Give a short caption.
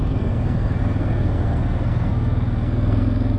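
ATV engine running under way, heard close up from on board the moving quad.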